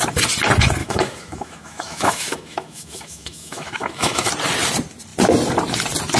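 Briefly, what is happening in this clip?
Paper and card being handled: sheets, folders and booklets rustling and sliding against each other and against a cardboard box. The rustles are irregular, with a few louder scrapes here and there.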